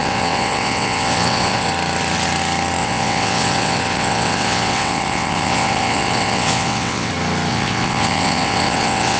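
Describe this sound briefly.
Small petrol engine of a RYU brush cutter running steadily at high speed while cutting grass.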